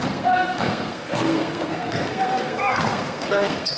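Basketball being dribbled and bouncing on the court floor in a large gym, with players' short shouts and calls over the thumps.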